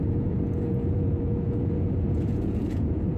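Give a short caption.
Airbus A320 cabin noise on approach: a steady rumble of the jet engines and airflow over the wing, with a steady hum running through it.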